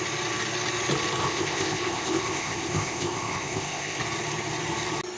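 Electric stand mixer running steadily, its whisk attachment whipping butter in a glass bowl: a constant motor hum and whir.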